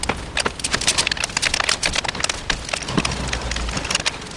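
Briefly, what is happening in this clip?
Irregular clicks and knocks of a hand tool against metal as the camshaft cover bolts are undone, over a faint low hum.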